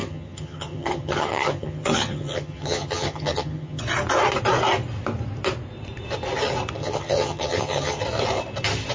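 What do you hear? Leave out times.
Metal spoon stirring and scraping a loose coconut, milk and sugar mixture around a metal kadhai, in repeated irregular scraping strokes, over a steady low hum.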